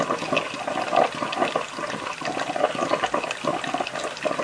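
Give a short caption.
KitchenAid Personal Coffee Maker brewing: hot water gurgles and crackles steadily through the filter.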